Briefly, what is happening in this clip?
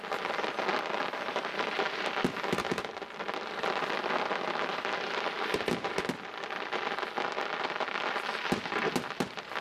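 Fireworks display: a dense, continuous crackle of crackling stars and fountains, broken by repeated sharp bangs of shells bursting.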